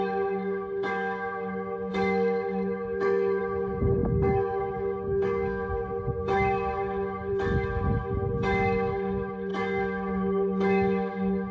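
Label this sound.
church bell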